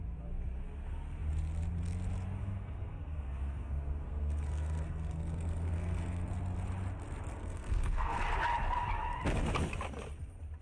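Car engine revving up through the gears as the car accelerates, its pitch rising three times. Then tyres squeal under hard braking, about eight and a half seconds in, and a sharp knock of impact follows about nine and a half seconds in.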